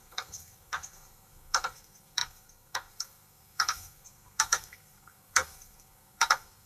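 Light metallic clicks of a 3 mm Allen key in the head of the bolt that holds a custom bolt handle on an Air Arms S400 air rifle, as the key is turned by hand to run the bolt in. There are about one or two clicks a second, some in quick pairs, while the bolt is still not tight.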